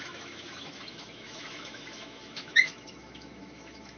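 Kitchen tap running as hands are washed at the sink, with a brief high squeak a little under three seconds in.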